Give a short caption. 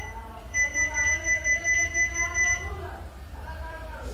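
Piezo buzzer of an Arduino collision warning system beeping with a high-pitched tone.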